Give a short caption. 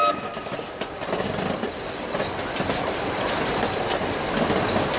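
A narrow-gauge steam train running along, heard from an open carriage window, with steady wheel and carriage noise.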